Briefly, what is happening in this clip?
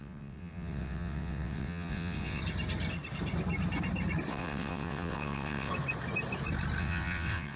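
Ford F-250's 7.3 IDI diesel V8 revving hard and falling back as the truck slides and spins its tyres on dirt and grass.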